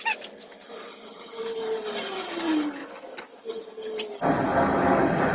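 Electric heat gun switched on about four and a half seconds in, then running with a steady blowing hiss and a low motor hum as it dries fresh spray paint. Before it starts there is a faint, drawn-out falling tone.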